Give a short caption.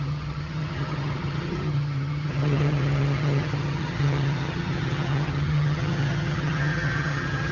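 Lifted Toyota pickup's engine revving in rising and falling surges as it climbs a dirt trail.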